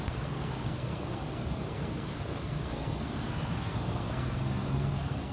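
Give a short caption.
Steady road traffic at a city intersection: a continuous rumble of passing vehicles with no breaks.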